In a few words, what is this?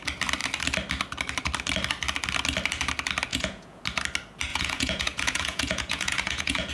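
mechanical keyboard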